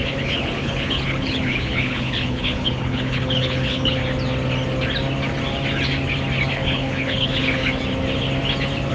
Sec., Shanxi Rd., Taitung City - Birdsong
Lawn mower, The weather is very hot, Birdsong
Zoom H2n MS +XY
Taitung City, 博物館路10號, September 2014